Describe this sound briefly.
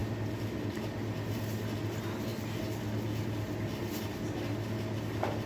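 Steady drone of a kitchen extractor-hood fan, with a few faint crunches from someone chewing.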